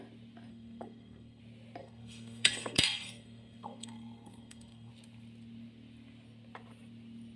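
Small clay lid clinking and clattering against the rim of a miniature clay pot as it is lifted and set back, with the loudest clatter about two and a half seconds in and a few lighter clicks before and near the end. A steady low hum runs underneath.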